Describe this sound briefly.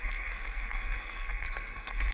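Mountain bike descending a dirt and rock trail, heard from an onboard camera: wind rumbling over the microphone, tyre noise and frequent rattles and clunks of the bike over bumps.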